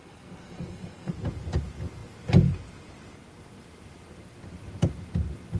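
Short plastic clicks and knocks as a fuse is pushed into an Add-A-Circuit fuse tap and the tap is pressed into the truck's under-dash fuse box. They come in two clusters, the sharpest knock about two and a half seconds in and another near the end.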